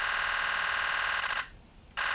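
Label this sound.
camera shutter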